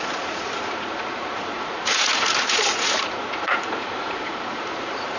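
A metal spoon scooping powdered potassium nitrate out of a plastic zip-lock bag: the bag rustles for about a second, one and a half seconds in, then comes a single sharp clink of the spoon a little later.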